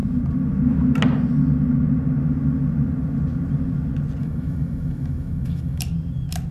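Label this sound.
soundtrack drone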